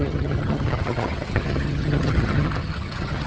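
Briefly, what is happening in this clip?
Mountain bike riding down a dirt trail: wind rushing over the microphone, with tyres rolling and the bike rattling, and scattered small knocks.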